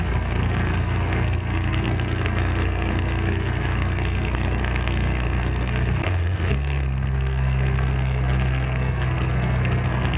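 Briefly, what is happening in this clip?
BMW F650 motorcycle engine running steadily at road speed, with road and wind rush.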